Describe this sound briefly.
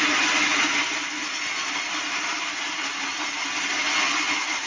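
Band sawmill cutting lengthwise through an acacia log: a steady hum of the blade and drive under the dense hiss of the blade in the wood.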